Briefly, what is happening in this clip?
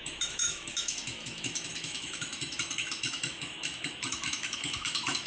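Raw egg being beaten in a ceramic bowl with a metal fork.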